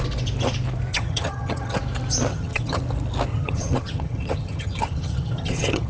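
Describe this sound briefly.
Close-miked chewing of a mouthful of crunchy beef tripe salad, with many sharp, irregular crunches.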